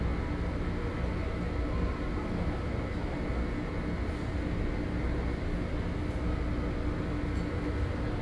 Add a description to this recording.
In the MRT exit, A group of people living in the vicinity of the old woman sitting in the exit chat, Sony PCM D50 + Soundman OKM II